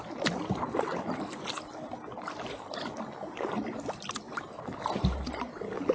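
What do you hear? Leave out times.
Kayak paddle strokes: the double-bladed paddle dipping into calm lake water, with irregular splashes and drips running off the blades beside the hull.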